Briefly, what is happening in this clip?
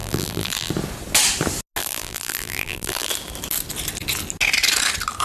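Crunching and crackling from scissors cutting into a sea urchin's spiny shell, in a string of separate bursts.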